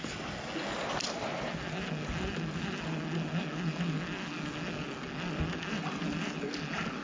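Fishing reel cranked faintly during a lure retrieve, a low wavering whir, with one sharp click about a second in.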